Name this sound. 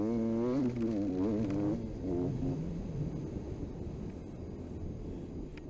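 dirt bike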